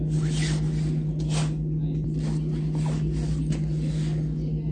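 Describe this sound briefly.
Nylon netting twine rustling and swishing as it is drawn through the meshes and pulled tight around a wooden mesh gauge while a cast net is knotted by hand.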